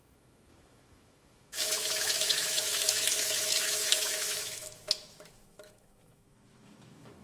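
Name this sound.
water tap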